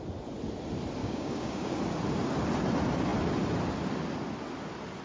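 Ocean surf breaking and washing up a sandy beach: one wave's rush swells to its loudest about halfway through, then ebbs away.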